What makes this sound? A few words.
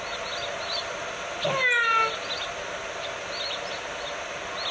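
cat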